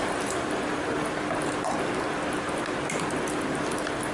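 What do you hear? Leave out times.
A metal spoon stirring thick yogurt-soaked oats and chopped apple in a glass jar, with several sharp clinks of the spoon against the glass.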